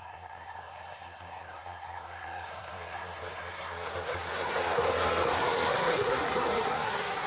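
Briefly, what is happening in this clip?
A semi-trailer truck passing at highway speed.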